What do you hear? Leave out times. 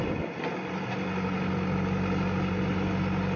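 JCB 3DX backhoe loader's diesel engine running, louder in long stretches as the backhoe arm works.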